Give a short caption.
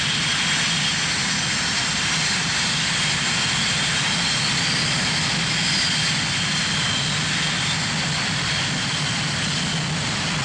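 Blue Angels F/A-18 Hornet jet engines running as the jets taxi, a steady high turbine whine over a low rumble.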